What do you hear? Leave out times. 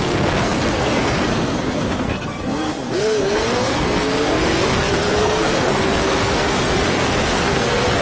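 Honda CG125's single-cylinder engine running at a steady pitch under loud wind and road rush.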